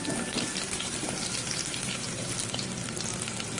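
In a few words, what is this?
frying onion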